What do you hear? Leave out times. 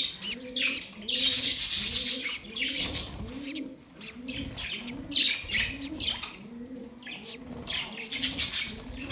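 Budgerigars chirping and chattering.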